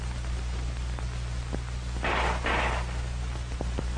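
Two pistol shots about half a second apart, a two-shot burst, over the steady low hum of an old film soundtrack, with a few faint clicks.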